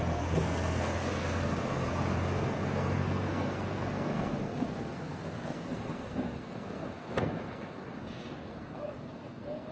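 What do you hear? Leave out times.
A motor vehicle passing on the street.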